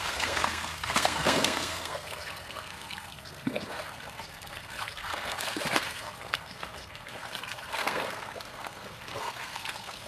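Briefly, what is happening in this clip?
Water splashing and sloshing as baby Asian elephants wade, kneel and roll in shallow muddy lake water.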